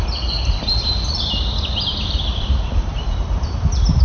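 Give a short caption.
Wind buffeting a phone's microphone as a heavy low rumble.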